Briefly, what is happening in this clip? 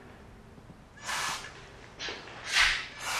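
Spray bottle of ceramic coating being sprayed: six short hissing spritzes in quick succession.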